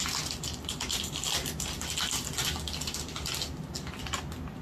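Crinkling and rustling of the wrapper being peeled off an insulin syringe: a quick run of small crackles and clicks that dies away after about four seconds.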